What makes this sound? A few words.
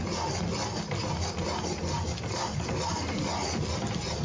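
spoon stirring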